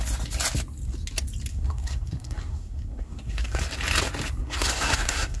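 Close-up chewing of a grilled chicken pita wrap, with soft clicks and crunches from the mouth, and its paper wrapper crinkling, more densely near the end.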